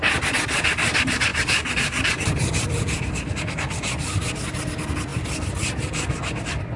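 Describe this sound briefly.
Body filler on a car's steel rear quarter panel being block-sanded by hand: a rhythmic back-and-forth rasping.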